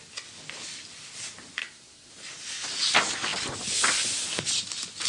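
Old magazine pages turned by hand: a few faint paper taps, then a stretch of rustling and crinkling paper from about two and a half seconds in as the page turns over and is smoothed flat.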